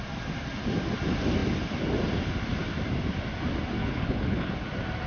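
Airbus A220-100's Pratt & Whitney geared turbofan jet engines running at high power as the jet rolls along the runway: a loud, steady rumble.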